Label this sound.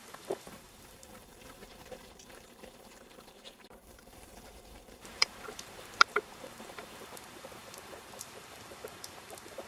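potting soil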